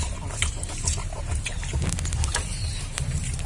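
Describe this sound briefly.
Close-up eating sounds: chewing and lip-smacking as rice and puffed rice are eaten by hand, with scattered small clicks from fingers on a banana leaf, over a steady low rumble.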